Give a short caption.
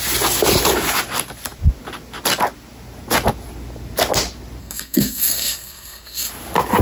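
Hardcover books and a cardboard box being handled: irregular rustling and scraping with light knocks and a few sharper taps.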